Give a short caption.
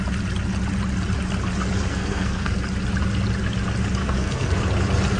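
Off-road vehicle engine running steadily at low revs as it crawls along, over a steady hiss with scattered small clicks and crackles.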